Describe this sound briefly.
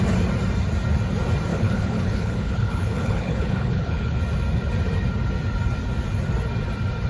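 Double-stack intermodal freight train rolling past, a steady low rumble of the container cars going by, with a faint steady high-pitched tone above it.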